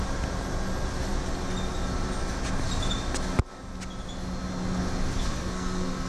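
Cabin noise of a Scania electric city bus on the move: a steady rumble of road and tyre noise with a low hum and faint high squeaks from the interior fittings. A sharp knock a little past halfway, then the noise dips briefly.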